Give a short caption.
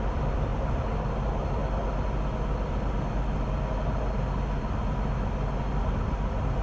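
Steady running noise of a rail vehicle travelling along the track: an even, unbroken rumble with a faint constant hum, unchanged throughout.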